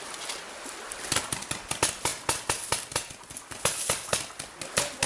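Paintball markers firing in a rapid, irregular volley of sharp pops, about four to five a second, starting about half a second in.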